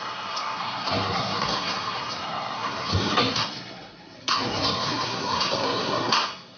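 Water spray rinsing an aluminium racing engine block: a steady hiss of water on metal that dips briefly about three and a half seconds in, comes back, and stops about six seconds in.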